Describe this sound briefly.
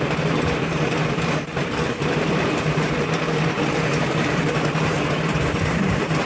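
Steady low hum.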